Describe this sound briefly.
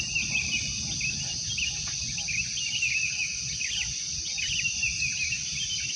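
Tropical forest ambience at dawn: a steady high drone of insects with many short, quick bird chirps and calls scattered throughout.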